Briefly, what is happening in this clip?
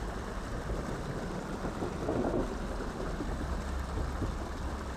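Steady rush of creek water spilling over a small concrete outflow into the pool.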